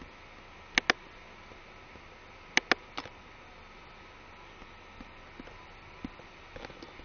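Computer mouse clicking: a sharp double click about half a second in, another about two and a half seconds in, and a single click at the very end, over a steady hiss.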